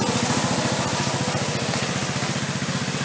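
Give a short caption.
An engine running steadily with an even, rapid pulse.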